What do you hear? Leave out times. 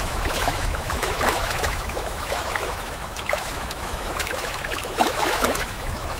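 Ocean wave ambience: a faint, steady wash of water over a low rumble.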